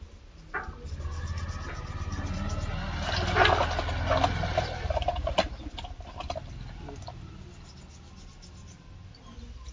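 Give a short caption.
Hand work on greasy metal parts of a tractor's front wheel hub and bearing during cleaning: scraping and rubbing, with a few sharp metallic clinks.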